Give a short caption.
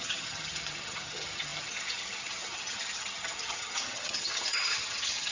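Chopped green chillies sizzling and crackling in hot oil with cumin seeds in a kadhai, the sizzle starting as they go in.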